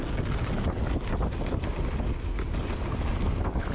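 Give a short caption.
Wind buffeting a helmet or chest-mounted action camera's microphone on a mountain bike descent, with the bike rattling over the rough trail.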